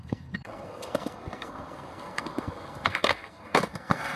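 Skateboard wheels rolling on smooth concrete, with a few sharp clacks of the board, the clearest a little after three seconds and near four seconds.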